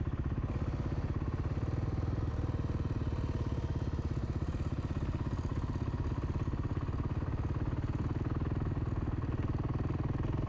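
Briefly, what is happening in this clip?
Off-road dirt bike engines running under way, with a steady pitch that shifts a little as the throttle changes.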